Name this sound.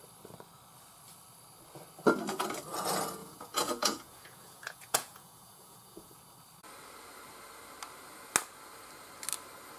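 frying egg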